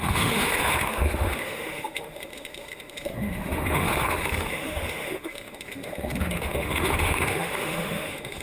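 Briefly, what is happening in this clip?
Scuba diver's breathing heard underwater.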